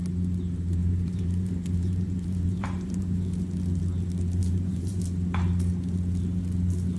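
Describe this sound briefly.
Small wood fire with fish grilling on the embers, giving faint scattered crackles and a sizzle.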